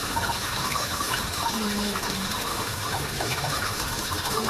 Coleton Fishacre - 2012-09-19 Coleton Fishacre, water & plane
This is from 2012. I was recording the sound of a small water feature at Coleton Fishacre when a light aircarft flew very low across the 'sound stage' from right to left.